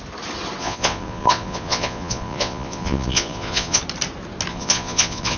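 Irregular light clicks and taps of metal hand tools being handled, with one sharp metallic clink about a second in that rings briefly.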